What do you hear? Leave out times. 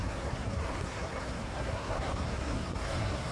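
Rubber boots wading through shallow floodwater: repeated sloshing splashes over a steady rush of water.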